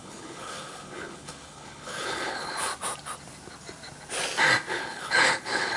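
A man breathing hard under the effort of dumbbell biceps curls, blowing out in short puffs through pursed lips, the strongest breath about four and a half seconds in.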